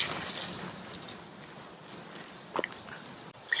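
Fingers dragging through loose garden soil to draw a shallow planting trench: faint scraping and crunching, mostly in the first second or so, then near quiet.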